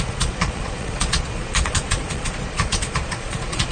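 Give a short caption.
Fast, continuous typing on a stock Feker Alice 80 mechanical keyboard with NK Silk Olivia switches and Cherry-profile PBT doubleshot keycaps: a dense, unbroken stream of keystroke clicks.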